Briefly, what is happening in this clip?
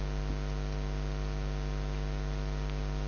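Steady, faint electrical mains hum with a light hiss, and a faint click or two.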